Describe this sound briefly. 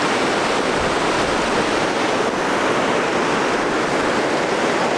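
Whitewater river rapids rushing below a footbridge, a loud, steady wash of water noise.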